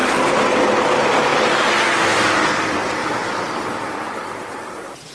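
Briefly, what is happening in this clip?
Road traffic.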